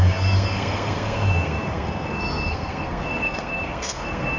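Low rumbling background noise, strongest in the first second and a half, with a thin high-pitched beep repeating about twice a second and a few short high chirps.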